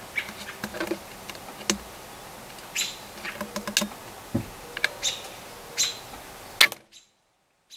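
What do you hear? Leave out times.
Birds chirping in short repeated calls.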